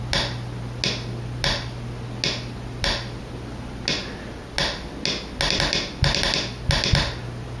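Relay inside a Power Switch Tail II clicking as it switches a lamp on and off while a Makey Makey circuit is made and broken. Single sharp clicks come every half second to a second at first, then quick runs of clicks close together.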